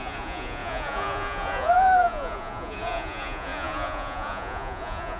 Zhong Xiao West Road, Taipei City - No-nuke Movement
No-nuke Movement occupy Zhong Xiao W. Rd.
Sony PCM D50+ Soundman OKM II
27 April, ~16:00